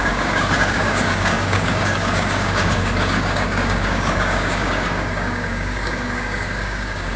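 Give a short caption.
Diesel engine of heavy earthmoving machinery running steadily.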